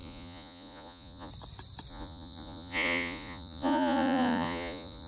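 Steady, pulsing trill of insects in tall grass, with faint crunching footsteps on a gravel path. Around four seconds in, a woman lets out a drawn-out vocal groan that falls in pitch, the loudest sound here.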